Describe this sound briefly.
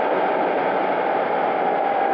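Wind rush and propeller noise heard from the onboard camera of an electric FMS P-40B Tomahawk RC warbird in flight.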